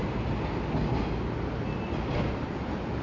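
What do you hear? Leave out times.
A JR East 185 series electric train running past the platform, with a loud rumble of wheels on rail and a motor whine that rises slowly in pitch as it gathers speed on departure.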